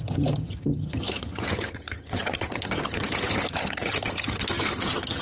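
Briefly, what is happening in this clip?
A few knocks as a hard plastic microphone suspension mount is set down on a table.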